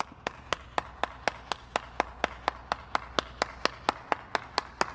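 One person clapping hands in a slow, steady rhythm of about four claps a second.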